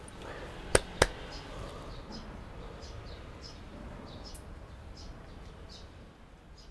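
Two sharp hand claps a quarter of a second apart, the claps of a Shinto shrine prayer, about a second in. Small birds chirp repeatedly in the background.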